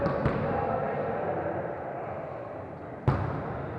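Voices of players talking in an echoing gym, with two faint knocks in the first half-second and one sharp smack of a volleyball about three seconds in.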